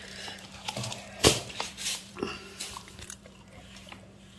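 Scattered light clicks and clinks of a spoon against dishes as food is served, the sharpest about one and a half seconds in.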